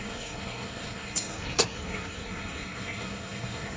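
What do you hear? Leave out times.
Steady background noise with small birds chirping now and then.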